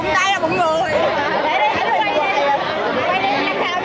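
Teenage girls chatting, their voices overlapping, with the babble of a seated crowd behind.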